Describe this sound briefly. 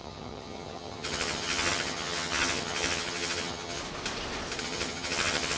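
Gillig Phantom transit bus heard from inside while under way: a steady rumble.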